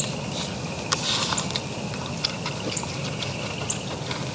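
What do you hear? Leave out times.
Whitetail deer eating feed from a trough feeder: many small irregular crunches, clicks and scrapes as their muzzles rummage and chew in the pan, over a steady low hum.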